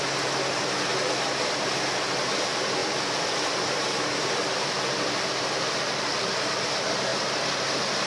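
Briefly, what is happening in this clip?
Steady rush of churning wake water behind a moving ferry, with the ferry's engine humming low underneath.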